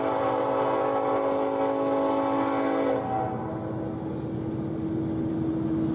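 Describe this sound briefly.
BNSF diesel freight locomotives sounding their horn in four blasts.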